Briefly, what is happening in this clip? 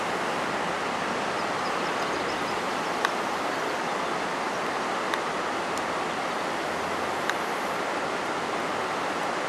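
Steady rush of river water flowing over a gravel shallow, with a handful of short, sharp ticks scattered through it.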